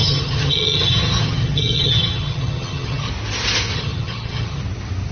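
Steady low engine rumble with three short horn toots about a second apart, followed a moment later by a brief hiss.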